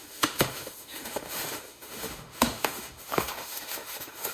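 Box contents and plastic packaging being handled: a handful of sharp knocks and clicks, the loudest about half a second in and twice more in the middle, over light rustling.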